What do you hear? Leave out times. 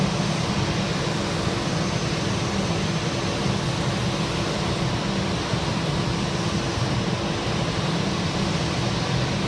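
Jet airliner's engines running as it taxis on the apron, a steady rumble and hiss with a faint whine, growing louder as it approaches.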